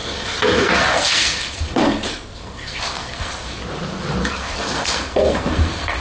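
Bath water sloshing and splashing from a plastic bucket and mug, with a few sharp knocks, while a golden retriever's wet, shampooed coat is rubbed by hand.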